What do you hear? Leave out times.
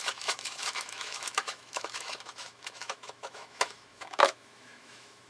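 Small clear plastic bag crinkling with rapid small clicks as a piercing line-tap tool is put away.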